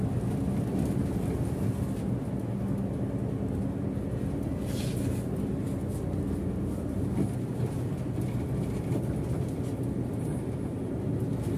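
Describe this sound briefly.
A Hino RK8 bus's six-cylinder diesel engine runs steadily while the bus is under way, over a constant drone of tyre and road noise.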